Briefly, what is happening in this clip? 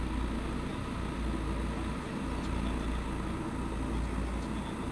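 Mutsu Bay ferry Kamoshika's engines running steadily under way as the ship leaves port, a low drone mixed with wind buffeting the microphone on the open deck.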